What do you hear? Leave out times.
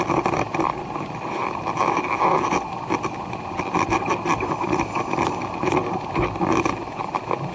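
Underwater recording of an underwater vacuum running: a steady mechanical hum, with many scattered short clicks and crackles throughout.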